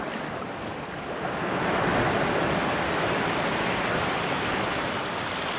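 Shallow stream running over smooth bedrock: a steady wash of flowing water that grows louder about two seconds in.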